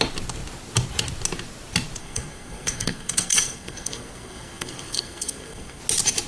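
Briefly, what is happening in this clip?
Scattered small metallic clicks and rattles as a miniature steel roller timing chain and small metal parts are handled and fitted over the cam sprockets of an all-metal 4-cylinder model engine.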